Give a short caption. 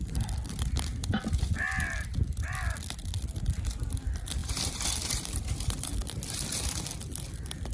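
A crow cawing repeatedly.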